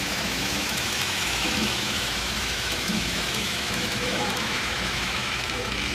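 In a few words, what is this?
model train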